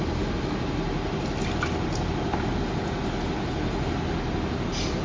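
Steady low mechanical hum, even throughout, with a few faint light clicks, the clearest about four and a half seconds in.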